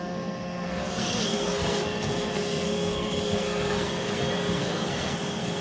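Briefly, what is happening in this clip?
iRobot Roomba i4 robot vacuum running across a hard floor: a steady motor whine of several tones under a hiss of suction.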